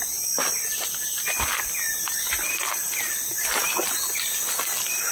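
Footsteps crunching on a forest trail, with insects buzzing steadily at a high pitch and a bird giving short repeated chirps.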